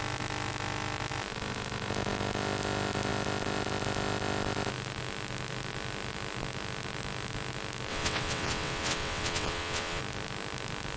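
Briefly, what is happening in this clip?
Loud steady static on a dead TV audio feed: hiss crackling with many clicks over a low mains hum and a thin high whine.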